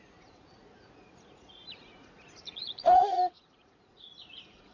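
Birds chirping and singing throughout. About three seconds in there is one short, loud vocal sound from a baby.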